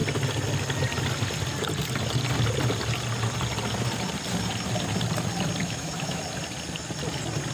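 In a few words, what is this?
pouring water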